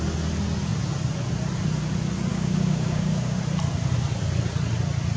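A steady low mechanical hum or rumble, even in level throughout.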